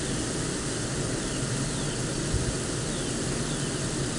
Green Ln, Malton, UK - bee hives ...
bee hives ... dpa 4060s clipped to bag to Zoom H5 ... all details above ...